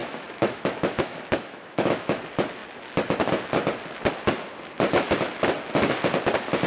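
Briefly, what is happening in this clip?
Fireworks display.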